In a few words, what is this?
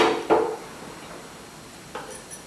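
objects handled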